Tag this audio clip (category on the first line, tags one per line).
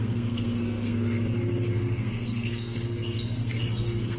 Soundscapes > Nature
sound-installation
soundscape
natural-soundscape
data-to-sound